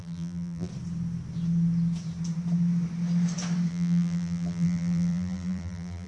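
A steady low motor rumble that swells in the middle and eases near the end, with a few faint clinks over it.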